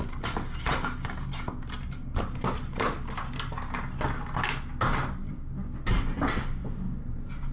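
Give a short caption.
Trading-card pack wrappers and packaging crinkling and tearing as packs are opened by hand, in irregular rustles and sharp crackles.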